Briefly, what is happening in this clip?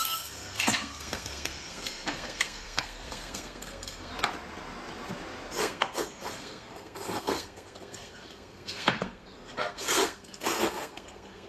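Eating at the table: a metal spoon clinking against a glass cup and chopsticks tapping a plate, in irregular clinks, with noodles and soup being slurped.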